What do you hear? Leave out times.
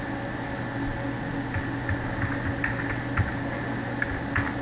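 Computer keyboard typing: irregular keystroke clicks, with short runs and pauses, over a steady background hum.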